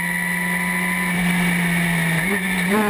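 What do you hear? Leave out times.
Historic Formula 3 car's engine heard from onboard, revving up and dropping with each gear change.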